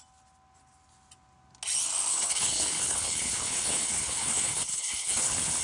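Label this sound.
angle grinder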